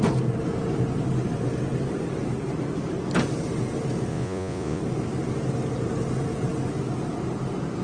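Steady hum of a RecTeq pellet grill's fan running, with two knocks as racks of spare ribs are set on the metal grate, the louder one about three and a half seconds in.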